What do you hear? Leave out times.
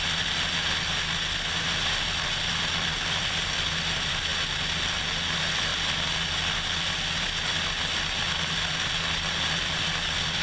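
Cessna 172SP's four-cylinder Lycoming engine and propeller running steadily at full takeoff power through the takeoff roll, lift-off and climb, heard from a camera mounted outside under the fuselage with heavy wind rush over it.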